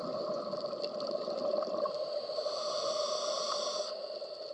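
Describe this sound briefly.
Scuba diver breathing through a regulator underwater: a short hiss of inhalation.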